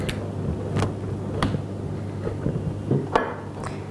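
Scattered light knocks and clinks of kitchenware: a metal box grater in a plastic bowl, and blocks of cheese handled on a ceramic plate. One sharper clack comes a little before three and a half seconds in.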